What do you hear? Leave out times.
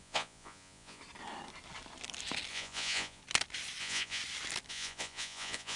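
Thermal stencil (spirit) paper rustling and crinkling as it is handled.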